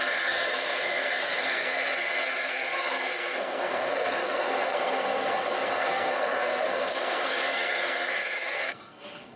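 Scheppach BD7500 belt sander running, with a hardened steel dagger blank ground against its belt: a steady grinding hiss over the motor's hum, its tone shifting twice as the contact changes. It cuts off suddenly near the end.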